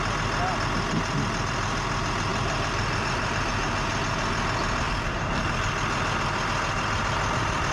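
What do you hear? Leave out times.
Fish stocking truck idling: a steady, even mechanical hum, with a couple of light knocks.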